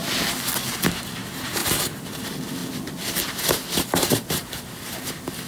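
Soft, scattered ticks and rustles of a steel needle and wool yarn being pushed and pulled through a hand-knotted rug's pile during reweaving, most of them clustered about three to four seconds in, over a faint low hum.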